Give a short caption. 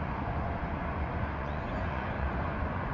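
Steady hum of distant city traffic, even throughout.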